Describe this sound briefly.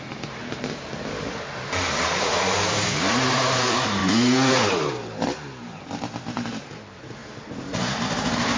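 Several 500cc two-stroke motocross bikes riding past one after another, engines revving hard, pitch rising and falling as they accelerate and shift, with brief lulls between bikes.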